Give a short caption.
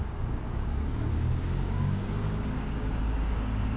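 Electric power awning motor on a travel trailer running steadily as the awning rolls back in.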